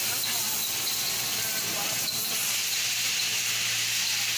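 Steady hiss over a low, even hum from running workshop machinery, with no distinct strikes or changes.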